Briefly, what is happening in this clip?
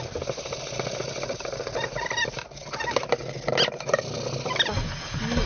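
Sponge scrubbing the burnt underside of an old frying pan coated in a stiff foamy paste of baking soda, citric acid and dish soap: a continuous wet rubbing noise with a few short squeaks.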